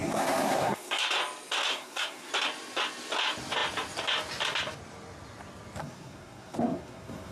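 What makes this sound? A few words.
pushcart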